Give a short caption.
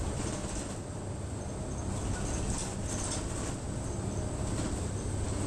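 Cabin sound of a route bus on the move: steady engine drone and low road rumble heard from inside the bus.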